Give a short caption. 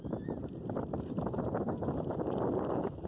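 Footsteps of the person filming on dry grass and dirt, a quick run of scuffs and crunches, mixed with wind on the microphone.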